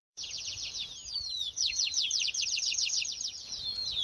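Birds chirping in a rapid, dense stream of short repeated notes, with several longer falling whistled calls. It starts abruptly a moment in, after a brief silent break.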